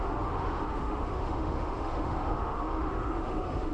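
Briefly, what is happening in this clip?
Steady, loud wind rush on the handlebar camera's microphone, with a steady hum from the road bike's tyres on asphalt, as the bike rides fast downhill.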